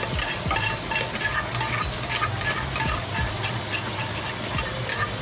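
Kitchen faucet running steadily onto cooked white rice in a stainless steel colander, the water splashing and draining through it into the sink as the rice is rinsed of its starch.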